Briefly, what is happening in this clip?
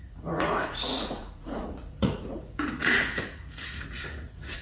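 Knocks and clatter of jars and a small blender cup being set down and handled on a kitchen bench.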